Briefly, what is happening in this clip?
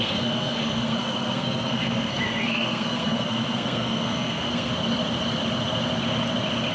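Forest dawn chorus.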